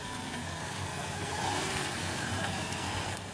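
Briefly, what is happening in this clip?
Engine of a propane-fuelled Cat forklift running steadily as the forklift drives.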